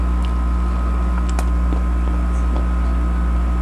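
A steady low hum with fainter steady higher tones above it, and a few soft clicks from eating fruit at a plate.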